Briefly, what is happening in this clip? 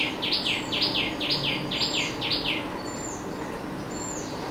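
Small birds calling.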